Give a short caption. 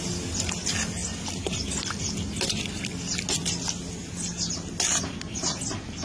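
Pot of egg curry simmering, the thick sauce bubbling with irregular soft pops, a few of them louder.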